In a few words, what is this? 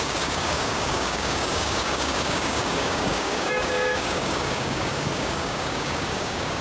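rainstorm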